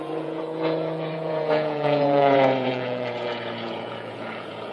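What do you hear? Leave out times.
Propeller engine of a single-engine aerobatic stunt plane droning overhead.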